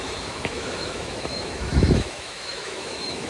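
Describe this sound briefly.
Steady rushing water of a waterfall and its pool.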